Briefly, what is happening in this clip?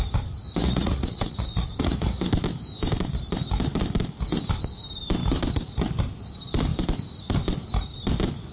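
Fireworks display.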